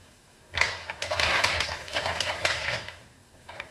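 Rapid run of plastic clicking and rattling from a Transformers Rescue Bots Heatwave toy as its ladder is worked upright. It starts about a second in and lasts about two seconds.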